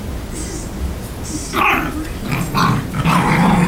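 Coton de Tulear puppies growling in play: one short burst a little under two seconds in, then a run of growls through the last second and a half.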